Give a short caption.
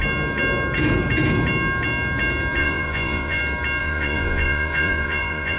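Freight train of lumber cars rolling by: a continuous rumble with scattered clanks, and a steady high-pitched whine of several tones held throughout.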